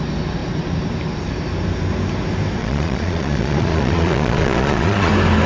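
A car's engine and tyres grow gradually louder as it approaches, loudest near the end, over a steady low hum.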